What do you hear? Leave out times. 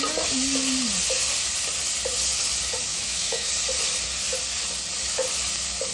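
Sliced ginger, garlic, onion and tomato sizzling as they sauté in a nonstick pot, stirred with a wooden spatula.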